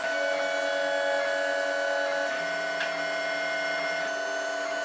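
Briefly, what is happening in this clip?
LulzBot TAZ 3D printer's stepper motors running as it prints the flexible NinjaFlex layer.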